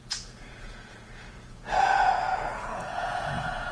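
A short click, then a person's long breath out, a sigh, starting about two seconds in and fading slowly.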